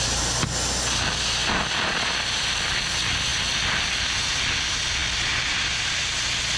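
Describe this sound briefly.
Air carbon arc gouging on a steel truck axle housing: a loud, steady hiss and crackle of the arc and its compressed-air jet blasting molten metal out, over a low steady hum.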